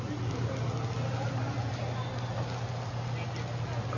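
Busy hibachi-restaurant dining-room ambience: a steady low hum under indistinct chatter from the surrounding tables.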